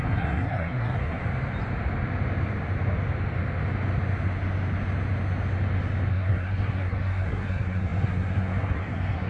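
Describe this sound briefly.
Steady low rumble of distant road traffic, an even hum with no single event standing out.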